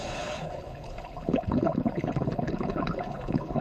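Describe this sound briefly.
Scuba regulator breathing underwater.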